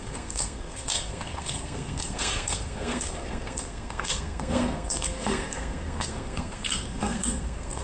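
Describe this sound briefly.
Close-up eating sounds of a person chewing a mouthful of egg fried rice and curry: irregular wet smacks and clicks of the mouth, with soft squishes of fingers gathering rice on the plate.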